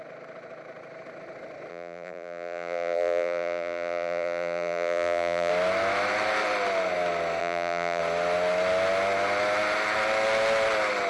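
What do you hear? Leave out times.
Honda NSR150 two-stroke single-cylinder motorcycle engine idling at a standstill.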